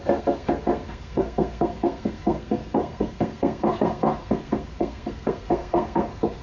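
Marker tip dotted repeatedly onto paper on a wooden tabletop, stippling texture dots: a quick, even run of knocks, about five a second, with a short break about a second in.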